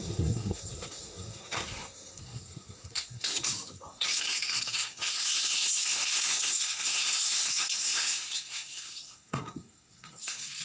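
Broken glass of a shattered flat-screen TV panel clinking and crunching as the panel is pried and broken apart by hand, with a few sharp knocks and a long stretch of dense glass crackling in the middle.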